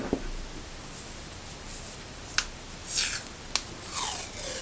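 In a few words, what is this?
washi tape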